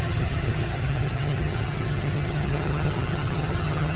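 Cummins straight-six diesel engine of a Ram 5500 tow truck idling steadily, a low even rumble.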